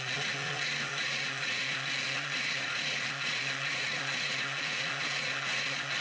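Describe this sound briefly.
Homemade powered sharpening wheel.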